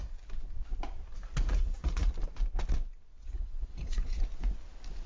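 Handling noise from a handheld camera being moved: irregular clicks and scuffs over a low rumble.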